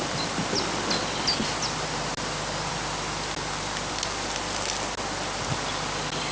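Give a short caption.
Steady hiss with a faint low hum from an old camcorder's microphone.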